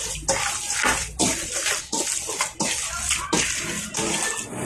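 Ground meat mixture being kneaded and squeezed by hand in a stainless steel bowl: faint, irregular wet squishes and slaps, about two a second, easing off near the end.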